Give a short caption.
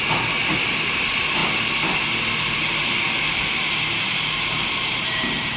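Meitetsu 9500-series electric train arriving and braking to a stop.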